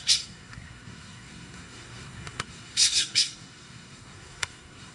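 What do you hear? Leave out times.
Grey-breasted parakeet calling.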